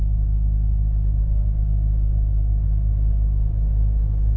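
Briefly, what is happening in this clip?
Volvo FH 460 truck's 13-litre six-cylinder diesel engine running steadily while the truck drives, heard from inside the cab as a low, even drone.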